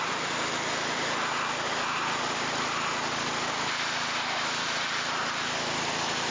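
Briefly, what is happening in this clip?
Pressure washer running, its jet hissing steadily as it blasts grime off car suspension and transmission parts, with a low steady motor hum underneath.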